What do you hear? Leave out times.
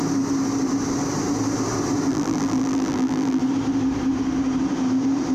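Steady drone of an A-10 Thunderbolt II's twin TF34 turbofan engines and rushing air, heard inside the cockpit in flight.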